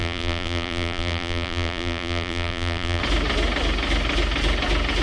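Heavy truck's diesel engine idling steadily, with an even low throb.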